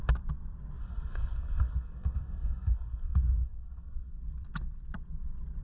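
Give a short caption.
Wind rumble on the helmet microphone while riding an electric mountain bike over a rough, rutted track.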